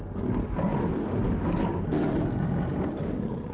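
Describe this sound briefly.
Loud animal roaring and growling, continuous and swelling several times, with no words over it.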